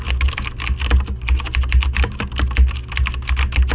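Computer keyboard typing: rapid, irregular key clicks over a low hum, keeping pace with on-screen text being typed out letter by letter.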